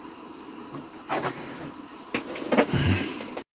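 A few brief, quiet handling sounds, short rustles and light knocks, as a model is worked on by hand, with room tone between them. The sound drops out for an instant near the end.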